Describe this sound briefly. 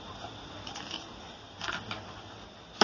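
Hard plastic toy-kitchen pieces clicking and knocking as they are handled, with small plastic pots set down on a plastic toy stove.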